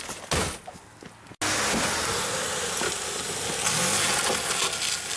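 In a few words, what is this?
car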